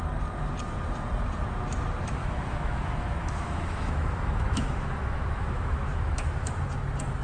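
Scattered light clicks and taps of fuel line fittings being handled and fitted at a throttle body fuel injection unit, over a steady low rumble.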